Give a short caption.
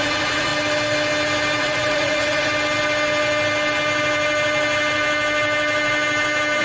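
Single-spindle CNC wood lathe milling a wooden billiard cue blank.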